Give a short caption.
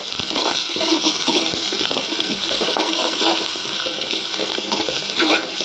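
Sliced onion, spring onion and garlic sizzling in a little hot oil in a metal pan. A spatula stirs them, scraping and tapping against the pan in many quick strokes over the steady sizzle.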